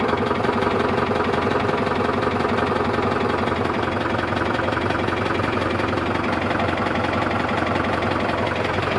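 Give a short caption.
SAME Saturno 80 tractor's air-cooled diesel engine running steadily with an even, rapid diesel clatter.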